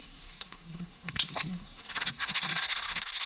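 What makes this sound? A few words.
saw and hatchet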